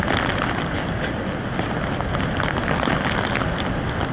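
Hurricane rain and wind: a steady rush of heavy wind-driven rain with many small drop impacts, over a low rumble of wind on the microphone.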